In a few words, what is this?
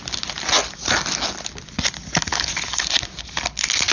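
foil wrapper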